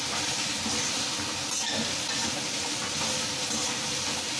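Potato and snake gourd pieces sizzling in hot oil and masala in a metal kadai, stirred with a metal spatula: a steady frying hiss, with a scrape of the spatula against the pan about two seconds in and a lighter one near the end.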